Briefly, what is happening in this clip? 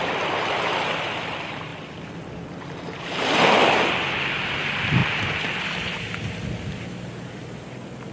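Ocean surf washing ashore in long swells that rise and fall.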